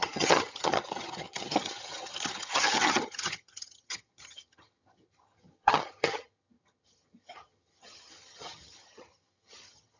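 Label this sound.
packaging tearing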